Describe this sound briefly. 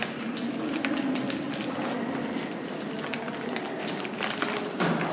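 Footsteps of people walking, with irregular soft knocks and clicks over steady corridor background noise.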